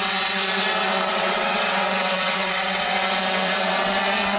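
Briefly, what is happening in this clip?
Several racing pocket bikes' small two-stroke engines revving hard, the overlapping engine notes rising and falling in pitch as the bikes accelerate and ease off through the corners.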